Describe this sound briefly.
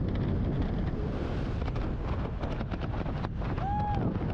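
Freefall wind rushing loudly and steadily over a skydiver's helmet-mounted camera microphone.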